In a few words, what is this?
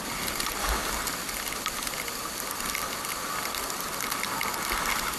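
skis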